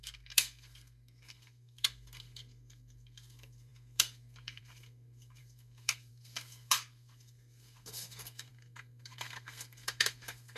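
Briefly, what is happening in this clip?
Scattered clicks and taps of plastic printer parts being handled as the control panel is worked loose, over a steady low hum.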